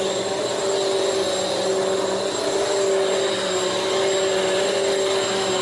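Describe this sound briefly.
Hoover PowerDrive Swivel XL (UH75110) upright vacuum running steadily, its motor giving a steady whine. A slight squeal from the stretch belt driving the brushroll can be heard, which the owner takes as a sign that the belt is starting to stretch on a fairly new machine.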